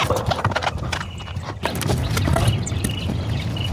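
Irregular knocks, taps and rustling as a heavy power cable and its wires are handled and fed through a hole in the RV's storage compartment, with the loudest knock about two and a half seconds in.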